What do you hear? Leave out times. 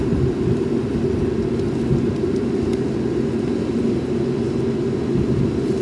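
Cabin noise inside an Airbus A350 taxiing: a steady low rumble of its Rolls-Royce Trent XWB engines at idle as the airliner rolls along the taxiway.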